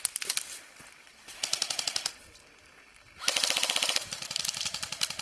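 Airsoft rifles firing rapid full-auto bursts. There are three bursts: a short one at the start, another about one and a half seconds in, and the longest and loudest starting a little past halfway.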